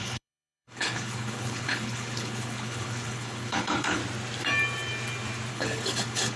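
Mutton heart and kidney sizzling in masala in an aluminium pan, stirred with a wooden spatula, with a cluster of knocks and a brief metallic ring from the pan. Near the end come more clattering knocks as the aluminium lid goes onto the pan. The sound cuts out for about half a second just under half a second in.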